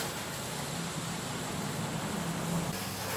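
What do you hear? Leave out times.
High-pressure car-wash water jet hissing against a car's bodywork, with louder spattering stretches as the spray moves.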